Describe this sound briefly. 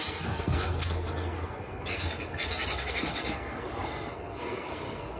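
A corgi shuffling about inside a fabric pop-up play tent: soft rustling of the tent and light taps and clicks, all quiet.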